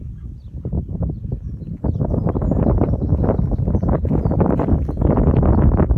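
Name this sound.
footsteps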